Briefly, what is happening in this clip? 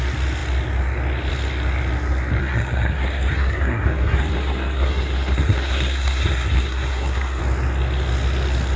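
MB-trac 900 turbo's six-cylinder turbodiesel engine running steadily under load as the tractor pulls a cultivator through stubble, heard from a distance and slowly getting louder as it approaches.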